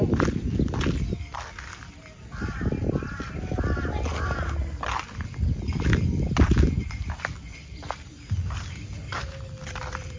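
Footsteps on a muddy dirt track with low rumbling thumps. About two and a half seconds in, an animal calls four times in quick succession.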